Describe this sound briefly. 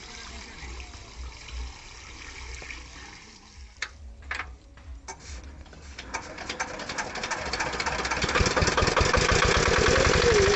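Small engine-driven water pump starting: a few clicks.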